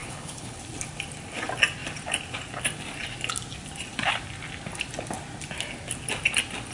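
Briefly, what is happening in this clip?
Close-miked eating: steady chewing and biting with wet mouth sounds and short crunches, a few sharper clicks standing out now and then.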